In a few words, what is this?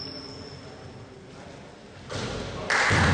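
basketball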